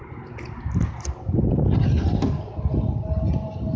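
Rear seatback of a Honda Accord sedan being released from the trunk: a sharp click of the release lever about a second in, then about a second of loud clunking and rattling as the seatback unlatches and drops forward, ending with another click.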